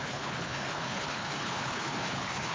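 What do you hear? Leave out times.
Creek water running over rocks and between pools, a steady rush.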